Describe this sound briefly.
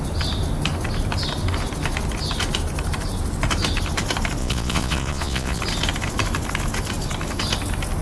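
Typing on a computer keyboard, a steady run of key clicks, over a steady low hum.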